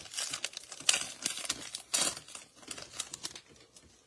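Panini Prizm basketball card pack's shiny wrapper being torn open and crinkled by hand, in irregular crackling bursts that are loudest about one and two seconds in. The bursts die down to quieter rustling of cards being handled in the last second.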